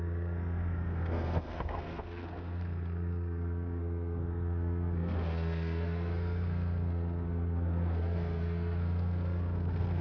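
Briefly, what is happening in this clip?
Echo PAS-266 two-stroke power head running at high throttle, spinning the Pro Paddle power broom through loose driveway gravel.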